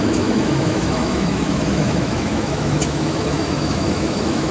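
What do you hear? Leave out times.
Steady running noise of sheet-feeding and inspection machinery, a continuous hum and rush with no clear rhythm, mixed into the general din of an exhibition hall.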